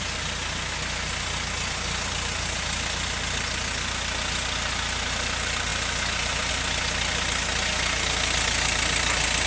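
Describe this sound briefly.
Diesel engine of an ACE mobile crane running steadily, a low, even engine rumble that grows slowly louder.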